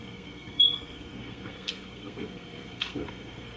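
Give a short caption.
A person eating noodles with a fork: chewing, with scattered sharp clicks and taps of the fork, over a faint steady high-pitched whine.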